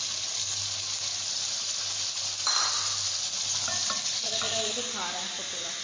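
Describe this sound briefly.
Onion paste frying in hot oil in an aluminium pot, stirred with a wooden spoon.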